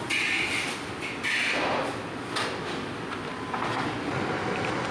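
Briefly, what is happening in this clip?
Rustling from a foam takeout box being handled in a car.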